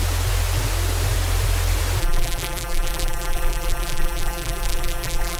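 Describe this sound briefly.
Loud, steady static-like hiss that does not change, with a strong low hum beneath it.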